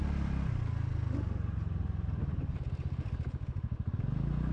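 TVS Ntorq 125 scooter's single-cylinder engine running at low speed while riding slowly over a dirt lot: a steady low drone that turns into a rapid, uneven pulsing about a second in.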